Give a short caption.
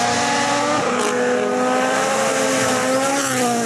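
Rally car engine held at high revs, a steady high-pitched note.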